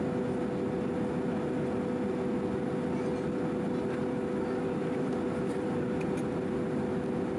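Airbus A310 cabin noise in flight: the steady rush of engines and airflow with a constant droning hum, heard from inside the passenger cabin.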